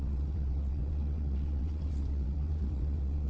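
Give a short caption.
Steady low-pitched hum with a few faint clicks.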